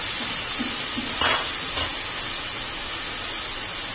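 Steady frying hiss of chopped fenugreek leaves in an aluminium kadhai. A metal ladle clanks once against the pan about one and a half seconds in, with a lighter tap shortly after.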